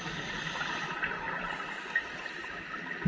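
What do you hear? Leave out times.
Scuba diver breathing through a regulator, heard underwater.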